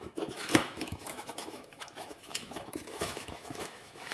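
Cardboard box and packaging of a diamond-painting canvas being handled and opened: scattered taps and clicks with one sharp knock about a second in, then rustling near the end.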